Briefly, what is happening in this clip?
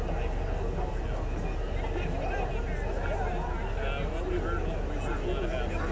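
Indistinct chatter of several people talking, over a steady low rumble.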